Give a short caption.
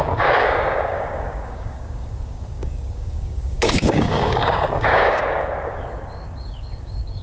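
.350 Legend rifle shots at a steel gong 302 yards away.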